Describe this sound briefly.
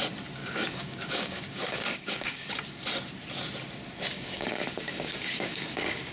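Stainless steel pipe being screwed by hand into a stainless steel cross fitting: the taped threads rubbing and scraping, with irregular metal clicks and knocks.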